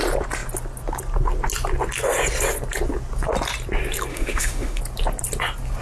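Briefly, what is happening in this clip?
Close-miked eating sounds: a person biting, chewing and sucking on sticky, sauce-coated braised pork, in wet smacking mouth noises at an irregular pace.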